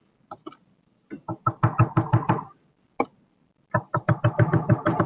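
A paint-dipped cork dabbed again and again onto paper on a table, stamping painted dots: two runs of faint, quick taps, several a second, with a single tap between them.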